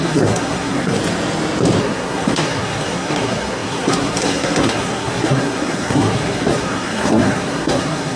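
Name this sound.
footsteps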